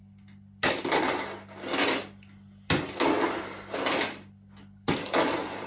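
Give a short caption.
Plastic water bottle with dice inside being flipped onto carpet again and again.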